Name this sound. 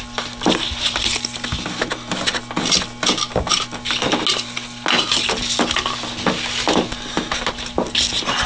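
drill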